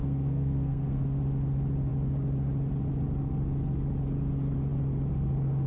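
Robinson R44 helicopter's piston engine and rotors droning steadily in flight, heard loud from inside the cabin, with a strong steady low hum.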